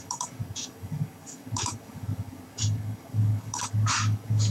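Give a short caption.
Computer mouse buttons clicking: about a dozen short, sharp clicks at irregular intervals, some in quick pairs, as lines are drawn point by point in a CAD sketch. A faint low hum runs underneath.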